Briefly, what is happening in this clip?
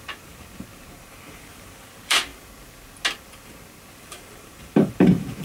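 Cordless drill-driver running in several bursts.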